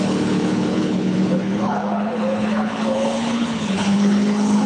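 Racing sports saloon car engines running hard at high revs as cars pass and approach along the circuit. The engine note dips and climbs again about three and a half seconds in.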